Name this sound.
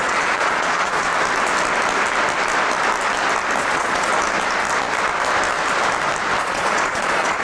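applause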